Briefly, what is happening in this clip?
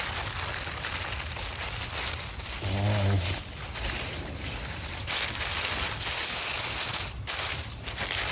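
Dry fallen beech leaves rustling and crunching in irregular bursts as a hand rummages through the leaf litter and handles mushrooms.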